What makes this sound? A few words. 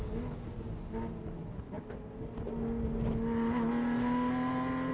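race car engine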